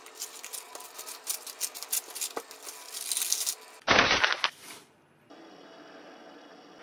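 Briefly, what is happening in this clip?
120-grit sandpaper rubbed by hand over the flat of a steel deba knife blade, taking off rust.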